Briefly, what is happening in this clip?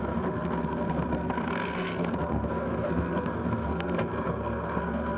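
Steady wind and road noise picked up by a bike-mounted camera at about 25–30 mph on a lane, with a few sharp clicks from bumps.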